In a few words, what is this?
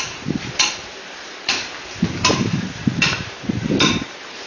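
hammer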